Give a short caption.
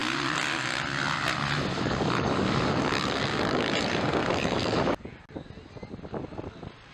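A pack of motocross bikes racing, their engines revving up and falling away as they accelerate and pass.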